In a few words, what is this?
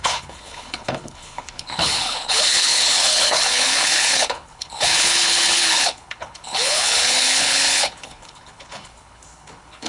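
power drill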